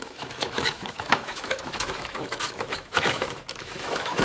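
A cardboard retail box being opened by hand: the end flap is pulled open and the box is tipped and handled. Irregular rustling, scraping and light tapping of cardboard.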